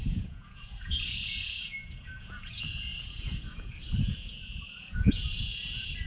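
Songbirds singing in a cattail marsh: four short buzzy trilled phrases, one about every second and a half. Under them is a low rumble on the microphone, with two thumps about halfway through.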